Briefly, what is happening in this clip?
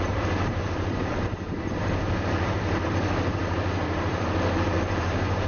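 Air drilling rig boring a well, powered by a Vesta VA650X2 diesel-driven portable screw compressor at 400 psig: a loud, steady mix of low diesel engine drone and drilling and air noise.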